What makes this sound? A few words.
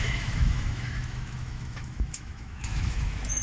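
vehicle engine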